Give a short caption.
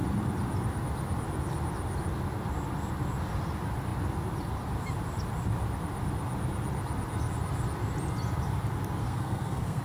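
Outdoor field ambience: a steady low rumble, with a faint, rapid, high-pitched pulsing tick running through it and a few faint chirps.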